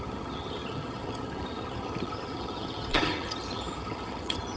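Hatchet splitting a small log on a chopping block: one loud, sharp chop about three seconds in, followed by a couple of lighter wooden knocks near the end.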